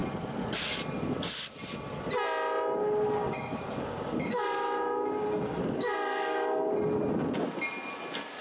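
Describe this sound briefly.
Horn of a Norfolk Southern GP38-2 diesel locomotive sounding for a grade crossing.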